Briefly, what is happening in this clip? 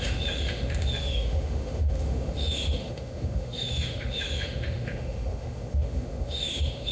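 A songbird calling in the woods.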